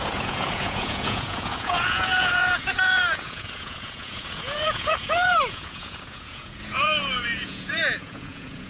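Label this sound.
car engine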